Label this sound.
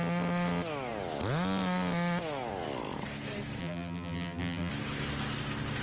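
chainsaw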